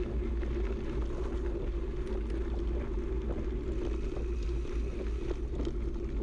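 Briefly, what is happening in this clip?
Wind rushing over the microphone of a bicycle-mounted camera, with tyres rumbling on the road, a steady loud roar while riding.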